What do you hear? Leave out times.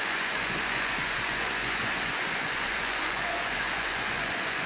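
Torrential rain and floodwater rushing along a street: a loud, steady rush that starts suddenly a moment in.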